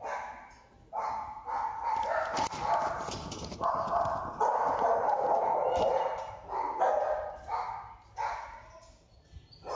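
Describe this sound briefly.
Dogs barking and yipping in a shelter kennel.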